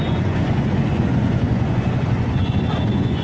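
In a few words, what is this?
street noise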